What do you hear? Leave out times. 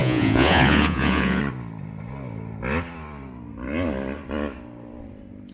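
Motocross bike engine revving hard, its pitch climbing and dropping through gear changes as it runs the track.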